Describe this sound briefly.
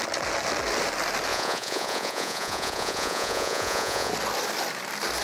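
Brown packing paper being torn and crumpled by hand: a continuous crinkling, ripping rustle with a few short pauses.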